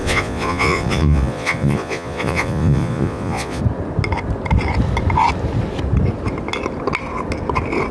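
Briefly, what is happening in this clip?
A metal spoon and small knife tapping, clinking and scraping against a wooden mortar and a ceramic bowl while crushed garlic is scraped out: scattered sharp clicks and scrapes.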